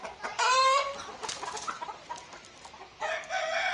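Barred Plymouth Rock chickens: a loud short call about half a second in over soft scattered clucking, then near the end a rooster starts a long crow.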